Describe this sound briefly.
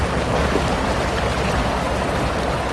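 River current rushing steadily past.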